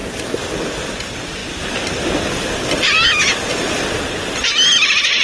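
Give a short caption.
Laughing gulls calling on and off, short arching calls that come singly and in clusters, over the steady wash of surf breaking on the shore.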